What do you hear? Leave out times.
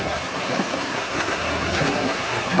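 Komatsu D31P crawler bulldozer working rock: its diesel engine running under load with a continuous crunching of rock and steel tracks, broken by many sharp cracks and clicks. Wind buffets the microphone.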